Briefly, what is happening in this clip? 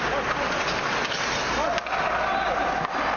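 Ice hockey game sound from the stands: skate blades scraping and carving on the ice, with sticks and puck clacking now and then and occasional shouted voices.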